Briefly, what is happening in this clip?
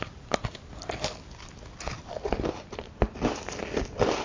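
Close-miked biting and crunchy chewing of a crisp strawberry-jam tart biscuit.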